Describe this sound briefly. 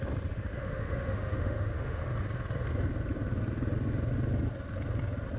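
Suzuki DR650's single-cylinder four-stroke engine running steadily while riding a dirt track, with scattered knocks and rattles over bumps.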